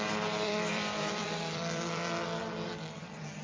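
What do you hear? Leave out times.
Several V6 stock car engines at racing revs as a pack laps the oval, their pitches gliding up and down as the cars pass and lift for the turns.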